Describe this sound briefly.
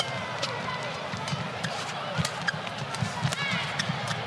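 Badminton rally: sharp racket strikes on the shuttlecock and quick footfalls, with court shoes squeaking on the mat, over a low murmur of the arena crowd.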